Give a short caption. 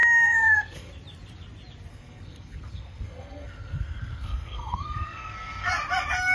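Gamefowl roosters crowing.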